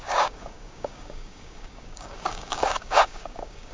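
A large kitchen knife slicing through an onion on a wooden cutting board: a few crunchy cuts, one near the start and a quick cluster toward the end, with small knocks of the blade on the board.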